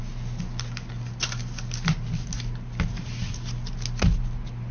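Trading cards being handled and set down on a tabletop mat: a few soft taps and clicks of card on card, over a steady low electrical hum.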